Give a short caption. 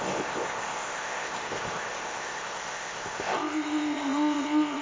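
Ferry engine running steadily under a wash of water and wind noise.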